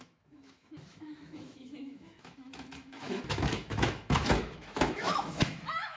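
Large latex balloon squashed under two people sitting and bouncing on it: a drawn-out rubbing squeak first, then a run of heavy thuds and squeaks from about three seconds in.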